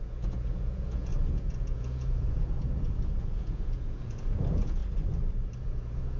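2022 Jeep Grand Cherokee 4xe's turbocharged four-cylinder engine running under load as the SUV drives up a sandy slope in four-wheel high, a steady low rumble.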